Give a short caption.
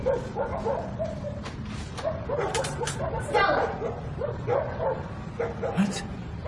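Several dogs making short, high cries over and over, with no pause.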